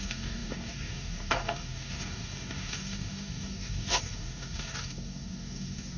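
Mushrooms being trimmed with a small knife and dropped into metal bowls: scattered light clicks and taps, roughly one a second, over a steady low background rumble.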